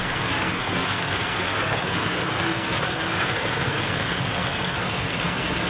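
N-scale model train, a Fleischmann class 151 electric locomotive hauling Arnold bogie tank wagons, running along the track: a steady rolling rattle of the small wheels on the rails with a faint motor hum.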